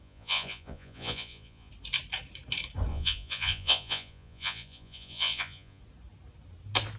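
Pencil scratching on sketchbook paper in short, irregular shading strokes, faint and clustered, with a soft low bump about two and a half seconds in.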